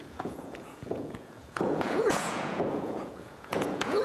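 Boxing gloves striking leather focus mitts in a pad drill, one sharp smack about two seconds in and another near the end, each trailed by a short hiss, with light footsteps on the ring canvas between.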